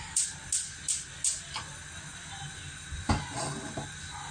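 Candy gas hob's spark igniter clicking about three times a second for a second and a half as a burner is lit, then the faint steady hiss of the gas flame. A single knock about three seconds in.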